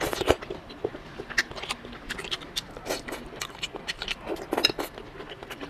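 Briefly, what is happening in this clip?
Close-up eating sounds of braised manta ray wing, which is soft cartilage.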